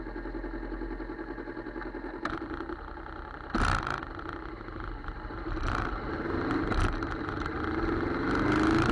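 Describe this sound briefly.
Motorcycle engine idling steadily while stopped.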